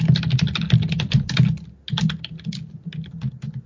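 Typing on a computer keyboard: a fast run of key clicks, a short pause about halfway, then slower, lighter keystrokes.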